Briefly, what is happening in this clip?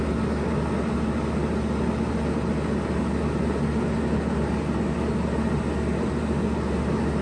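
A 2007 Bard 3-ton wall-mounted heat pump running steadily in heat mode: a low compressor hum under the even rush of its fan.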